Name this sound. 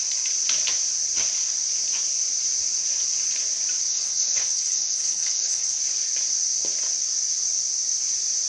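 cicadas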